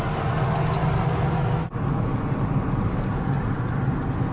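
Car driving, heard from inside the cabin: steady engine and road rumble. The sound briefly cuts out about two seconds in.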